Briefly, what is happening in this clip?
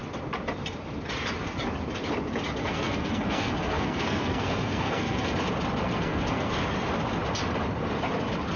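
K 92 steam locomotive running with the train, heard from right behind it.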